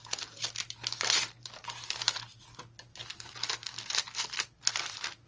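Clear plastic bags crinkling in irregular crackles as they are handled.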